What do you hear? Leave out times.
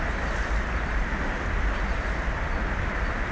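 Steady low rumble with an even hiss and no distinct events, the sound of an unattended outdoor microphone.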